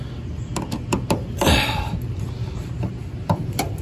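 Screwdriver working the lug screws on a heat pump's line-voltage terminal block: a handful of small, scattered metal clicks and taps, with a short rush of noise a little before halfway. A steady low hum runs underneath.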